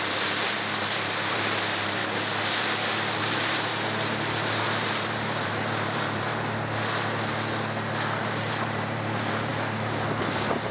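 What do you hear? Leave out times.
Outboard motor of a Zodiac inflatable boat running steadily under way, with the rushing of water and wind over the boat.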